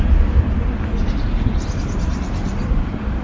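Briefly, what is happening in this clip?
Town street ambience.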